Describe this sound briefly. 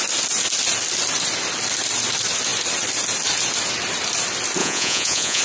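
Steady rain falling: a constant hiss with irregular louder drop hits scattered throughout.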